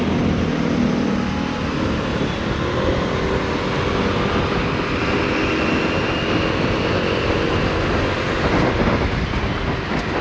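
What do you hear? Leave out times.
Kymco Like 125 scooter riding through city traffic.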